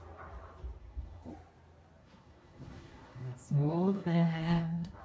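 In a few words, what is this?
voice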